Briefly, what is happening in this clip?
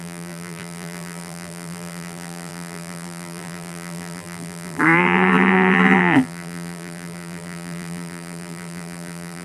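A person mooing loudly to call cattle.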